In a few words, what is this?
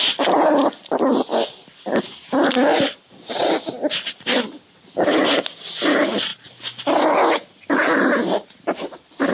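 dog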